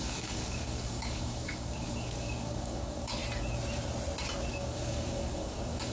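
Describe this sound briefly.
Raw chicken breasts being laid onto a Weber Smokey Joe's wire grate over hot charcoal: scattered sharp metal clicks and clinks against the grate, with a faint sizzle.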